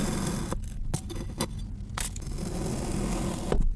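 A chef's knife slicing through a dome of kinetic sand: a soft gritty crunch as the blade passes through the packed sand, with several sharp clicks of the blade in between, the loudest near the end.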